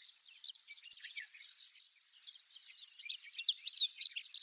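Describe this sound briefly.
Chestnut-eared bunting singing.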